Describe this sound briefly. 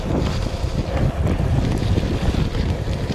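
Wind buffeting an action camera's microphone as a mountain bike rolls over a gravel trail, with a steady low rumble from the tyres on the gravel and scattered small clicks and rattles.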